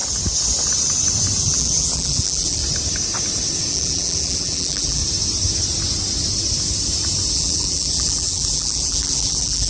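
A steady, high-pitched drone from a chorus of summer insects, over the soft, irregular thuds of footsteps while walking.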